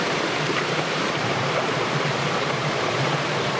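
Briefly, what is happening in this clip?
Clear shallow stream running over a low mossy rock ledge: a steady sound of flowing water.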